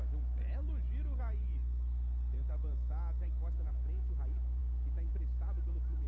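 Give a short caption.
Football match broadcast ambience: a loud, steady low rumble of field-level sound with scattered short shouts from voices on and around the pitch.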